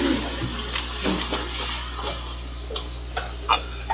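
A congregation getting to its feet from padded chairs: scattered shuffling, light knocks and a few short squeaks over a steady low room hum.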